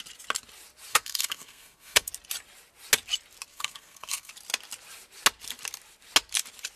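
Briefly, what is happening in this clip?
Hatchet splitting kindling on a wooden chopping block.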